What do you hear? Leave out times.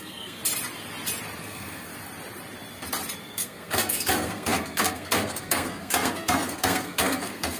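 Knife chopping shaved shawarma chicken on a metal tray beneath the vertical spit: a few single strikes.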